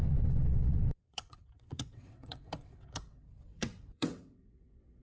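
A steady low rumble of a moving vehicle heard from inside cuts off abruptly, followed by about eight sharp separate clicks of plastic wall rocker light switches being flipped. Near the end a steady machine hum begins from an espresso machine.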